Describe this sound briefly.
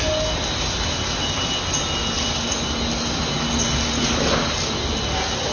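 Broth simmering faintly and steadily in a stainless steel divided pot, with a couple of soft taps.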